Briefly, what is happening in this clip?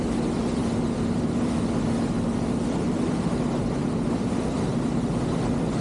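High-speed passenger ferry under way at speed: a steady engine drone under the rush of water churned up along the hull and wake, with wind on the microphone.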